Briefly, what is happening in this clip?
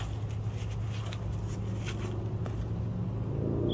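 A few faint scrapes and taps of a hand trowel digging into hard, dry garden soil, over a steady low hum.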